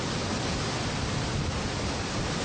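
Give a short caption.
Sea waves breaking and washing among rocks along a rocky shore: a steady rush of churning surf with a few heavier surges.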